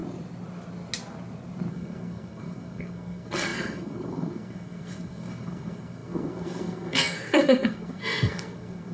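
A domestic cat purring steadily, with a rustle about three and a half seconds in. Near the end comes a short, loud cat vocalization with sliding pitch.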